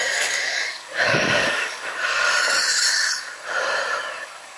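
A person breathing heavily close to the microphone: four slow, airy breaths, one after another.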